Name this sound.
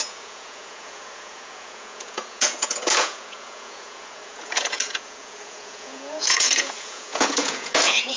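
clatter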